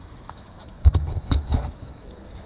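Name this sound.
microphone noise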